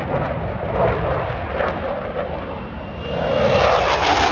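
Jet noise of an F/A-18 Hornet fighter flying a low pass. It swells louder and harsher about three seconds in as the jet comes closer.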